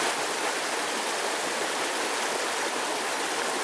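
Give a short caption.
Shallow rocky stream rushing over boulders as whitewater: a steady, even rush of running water, mostly high with little deep rumble.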